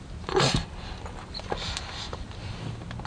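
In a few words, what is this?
sniff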